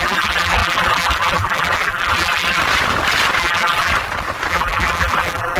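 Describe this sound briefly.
Steady rush of wind and road noise while riding a TVS motorcycle at about 60 to 80 km/h.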